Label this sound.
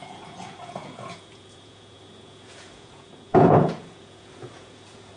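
wine pouring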